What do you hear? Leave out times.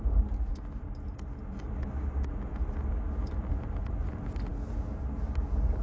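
A car driving, heard from inside the cabin: a steady low engine and road rumble, with scattered light clicks and rattles.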